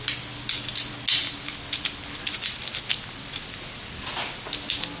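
Irregular light clicks and taps of small metal bolts and the ignition coil's mounting parts being handled and fitted by hand, the sharpest about a second in.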